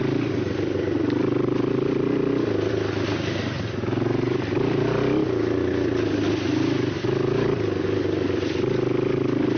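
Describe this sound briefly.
Yamaha TW200's single-cylinder four-stroke engine running steadily while the bike is ridden off-road, its revs rising and falling a little.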